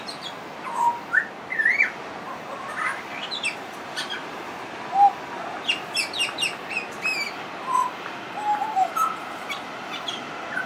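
Pied butcherbird singing: an irregular run of clear whistled notes, some sliding up or down, mixed with clusters of short, high, sharp chirps.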